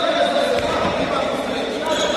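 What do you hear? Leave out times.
Handball bouncing on the hardwood floor of a sports hall during play, with players' voices echoing around the hall.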